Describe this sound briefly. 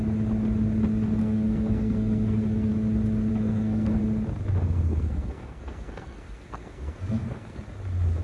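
Stock four-cylinder engine of a manual Chevrolet S10 pickup droning at steady revs while driving.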